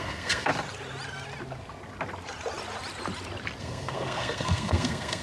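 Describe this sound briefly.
Ambient sound aboard a fishing boat on open water: a steady wash of water with a broken low hum, and scattered clicks and knocks on deck.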